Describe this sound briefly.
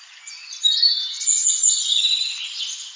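Songbirds singing.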